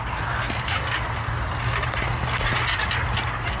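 Scattered light knocks and creaks from a backyard trampoline's mat and springs as two wrestlers move and grapple on it, over a low steady hum.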